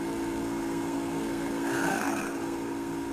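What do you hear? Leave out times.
Steady machine hum holding several fixed pitches.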